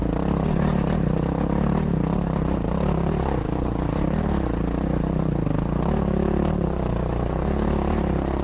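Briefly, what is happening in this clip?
Enduro dirt bike engine heard from the rider's helmet, revs rising and falling with the throttle over rough ground.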